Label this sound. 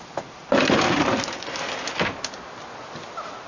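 countertop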